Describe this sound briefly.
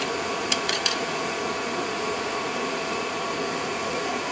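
Steady mechanical hum with several held tones throughout.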